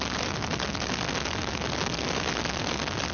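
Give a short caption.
WACO biplane's engine in flight, a loud steady drone mixed with wind rushing over the microphone.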